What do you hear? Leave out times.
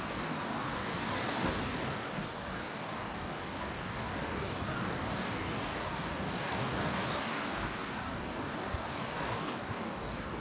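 Sea waves washing onto a beach.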